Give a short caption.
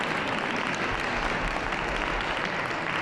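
Audience applauding steadily.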